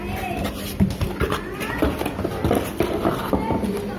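Hands handling plastic-bagged cables in a cardboard accessory box: a few light knocks and rustles, the sharpest about one, two and nearly three seconds in. Faint gliding vocal sounds sit underneath.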